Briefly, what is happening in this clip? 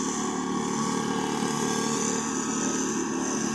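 A small engine running steadily at an even speed, a constant mechanical drone.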